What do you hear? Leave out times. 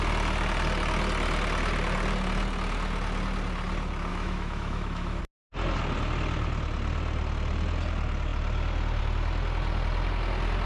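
Solis tractor's diesel engine running steadily under load, pulling a fully loaded trolley of soil.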